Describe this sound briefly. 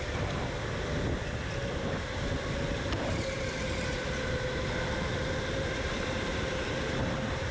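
Electric go-kart's motor whining as the kart is driven hard.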